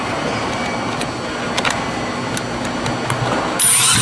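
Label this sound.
cordless driver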